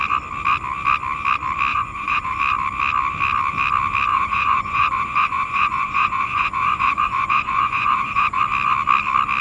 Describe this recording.
Frogs sound, Traffic Sound, Zoom H2n MS +XY